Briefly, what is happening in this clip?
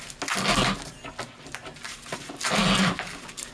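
Spiking a large cylinder firework shell by hand.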